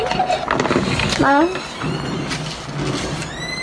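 Toy blind-bag packaging being handled and opened, with scattered crinkles and clicks. A short voice sound comes about one and a half seconds in, and a brief high squeak near the end.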